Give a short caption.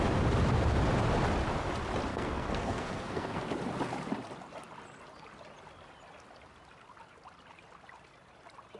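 Heavy rain and rushing floodwater make a loud, dense roar.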